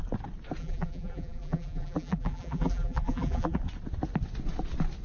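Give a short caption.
Irregular clatter and knocks of a dog moving over a rocky cave floor, picked up by a camera strapped to its back, over a steady low rumble of rubbing and handling noise.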